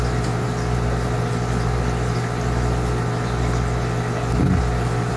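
Steady low hum of running aquarium equipment, with a brief low sound about four and a half seconds in.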